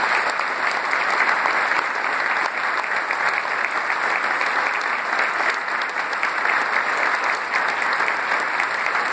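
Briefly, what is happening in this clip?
A large audience applauding steadily for about half a minute, a long ovation of many hands clapping.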